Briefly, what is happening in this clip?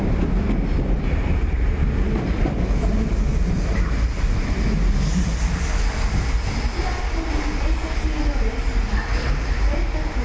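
Osaka Metro 30000 series subway train pulling out past the platform: a loud, steady running rumble of its wheels on the rails.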